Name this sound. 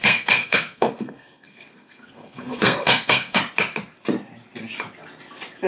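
hammer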